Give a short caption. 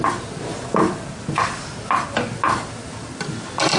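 Kitchen knife slicing a block of mozzarella cheese on a wooden cutting board.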